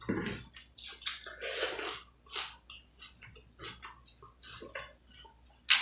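Close-up chewing and mouth sounds of someone eating rice and fried fish by hand: irregular soft smacks and clicks, with fingers squishing rice on the plate. One louder, sharper smack near the end.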